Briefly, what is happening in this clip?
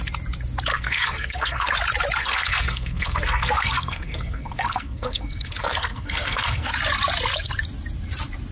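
A hand splashing and swishing in shallow pond water at the bank, in irregular bursts of splashes and trickles.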